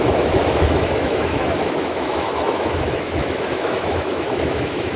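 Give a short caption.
Rough sea surf breaking and washing in over a boulder beach.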